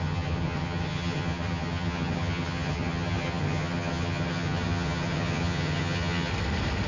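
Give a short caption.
John Deere combine harvester running under load while cutting a crop: a steady engine and machinery drone with a constant whine, growing louder as it comes closer.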